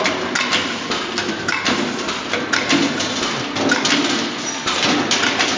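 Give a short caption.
Pneumatic Rivclinch clinching tool joining a galvanized sheet-metal duct collar.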